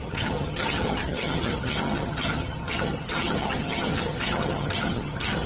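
Automatic liquid filling machine running, its mechanisms clacking irregularly about three times a second over a steady low hum.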